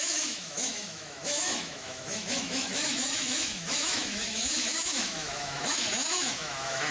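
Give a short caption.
Kyosho FO-XX GP nitro (glow) engine running and revving as the RC truck is driven, its pitch rising and falling again and again as the throttle is worked.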